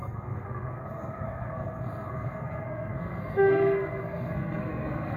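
Class 345 Aventra electric train approaching, its running sound growing louder, and one brief two-tone horn blast, about half a second long, around three and a half seconds in.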